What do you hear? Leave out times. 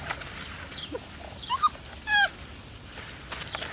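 Young puppies, about four and a half weeks old, whining in short high calls that bend in pitch.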